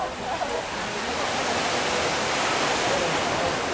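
Steady rushing noise of sea waves washing on a rocky shore.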